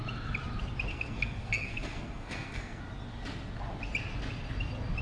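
Marker squeaking against a whiteboard as words are written: a run of short, high squeaks over a steady low hum.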